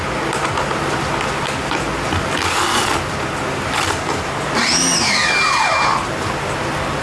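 12-volt cordless drill-driver with an 8mm socket spinning nuts off, in short bursts: a brief run about two and a half seconds in, a quick blip, then a longer run of about a second and a half whose whine rises and then falls. Light clicks of the socket on the nuts come before the runs.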